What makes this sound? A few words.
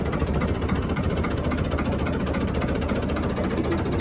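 tractor engine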